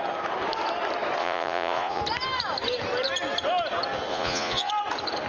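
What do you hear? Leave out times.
Live basketball game sound: a basketball dribbled and bouncing on a hardwood court, with short squeaks from sneakers and a crowd's voices and shouts.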